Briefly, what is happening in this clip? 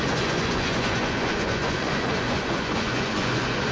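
Freight cars of a passing train rolling by steadily.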